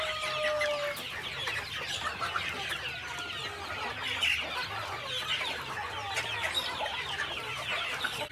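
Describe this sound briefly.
A large flock of free-range chickens clucking and chattering all at once as they crowd around a feed drum.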